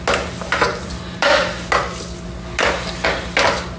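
Hands working raw ground burger meat into balls in a bowl: an irregular run of about eight short, sharp slaps and knocks, the loudest about one and a half seconds in.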